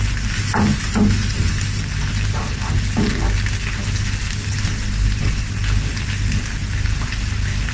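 Chard and onions sizzling in oil in a frying pan while being stirred with a wooden spoon, with a few soft knocks of the spoon against the pan near the start.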